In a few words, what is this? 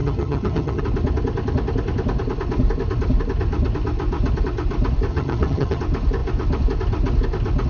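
diesel engine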